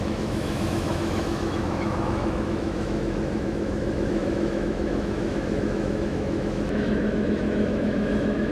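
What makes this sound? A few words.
ship engine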